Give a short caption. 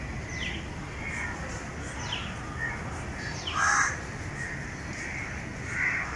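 Birds calling: a constant scatter of small high chirps.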